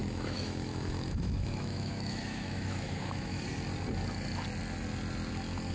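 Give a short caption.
A steady low mechanical hum under a faint hiss.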